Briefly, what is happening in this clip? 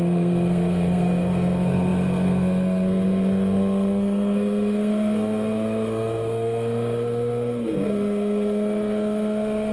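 Honda CRX race car engine heard from inside the car at racing speed, pulling up through the revs.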